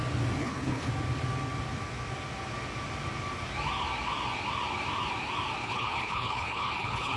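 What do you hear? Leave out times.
Seoul Subway Line 4 electric train pulling out, with a steady rumble and a faint, slowly rising motor whine.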